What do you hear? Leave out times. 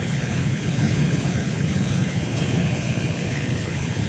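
Electric hair clippers running with a steady buzz as they cut hair.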